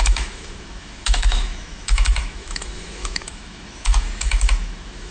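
Keystrokes on a computer keyboard in about five quick groups of a few clicks each, with short pauses between, as numbers are typed into input fields.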